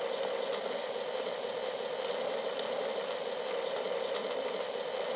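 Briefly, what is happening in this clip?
Steady rain falling, a dense unbroken patter of drops.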